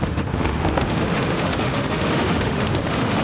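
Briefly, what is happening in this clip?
Harley-Davidson V-twin motorcycles running at highway speed, with heavy wind buffeting on the microphone.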